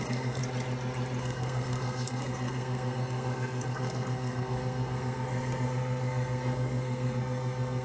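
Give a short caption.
A thin stream of liquid from canned corn pouring into a pot of soup, over a steady, regularly pulsing low hum.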